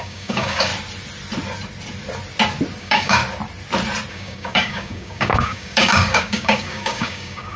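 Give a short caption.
Wooden spoon stirring chicken pieces in a stainless steel pot, knocking and scraping against the pot with irregular clicks.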